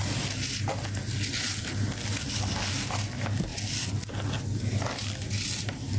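Hands crushing and crumbling lumps of compacted sand and letting loose sand run through the fingers in a plastic tub: dense, gritty crunching and crackling. A steady low hum runs underneath.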